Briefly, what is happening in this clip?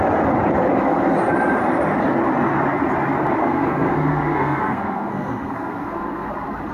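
Passing road traffic.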